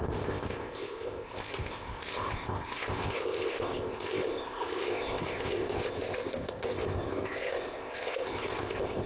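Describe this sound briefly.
A large crowd of baseball fans chanting together in rhythm, with rhythmic clapping, in organised cheering for the batting team.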